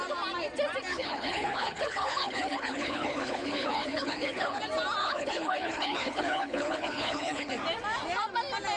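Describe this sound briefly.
A woman speaking Telugu in a tearful, breaking voice, close to the microphones.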